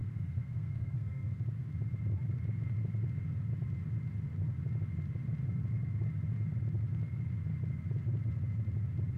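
Jet aircraft engines in flight: a loud, steady low rumble with a thin, steady whine above it.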